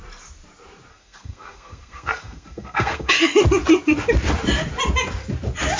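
A husky-malamute cross panting as it searches close by, then, about three seconds in, a woman's laughter as the dog finds her.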